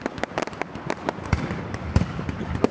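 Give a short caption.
Fireworks going off in a dense, continuous barrage of crackles and pops that starts abruptly.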